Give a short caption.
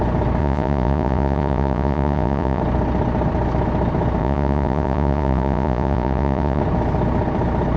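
Detroit Diesel Series 60 inline-six diesel of a 2001 MCI D4000 coach running steadily: a constant drone that holds the same pitch and loudness throughout.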